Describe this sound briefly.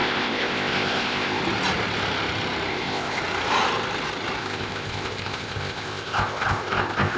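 Ashok Leyland tipper truck's diesel engine running close by.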